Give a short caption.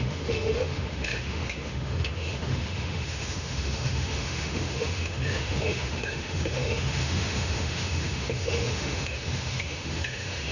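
Minced pork sizzling in hot lard with garlic and dried chillies in a wok, stir-fried with a metal spatula that scrapes and taps against the wok now and then over a steady frying hiss.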